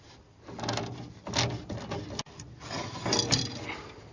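Camera handling noise: the recording device rubbing and scraping against a shirt sleeve in two rough stretches of about a second and a half each.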